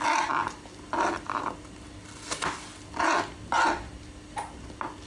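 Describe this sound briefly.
Kitchen knife cutting apple pieces on a plastic chopping board as the cores are cut out.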